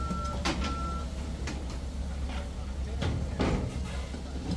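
A heavy truck's reversing alarm beeps steadily and stops about a second in, over the engine's low, steady running, with a sharp knock about three and a half seconds in.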